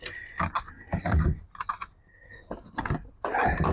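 Irregular plastic clicks and knocks from a portable generator's plastic side panel being worked loose and handled as it comes off.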